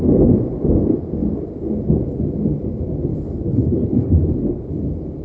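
Thunder rolling, loudest at the start and slowly dying away over several seconds.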